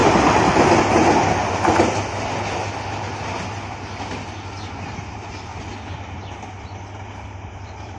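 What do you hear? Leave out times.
A Bangladesh Railway Class 2900 meter-gauge diesel locomotive and its passenger coaches pass by at speed.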